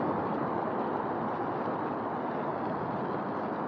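Steady rushing noise of a bicycle ride through a concrete tunnel: air and rolling noise from the moving bike, with no distinct events.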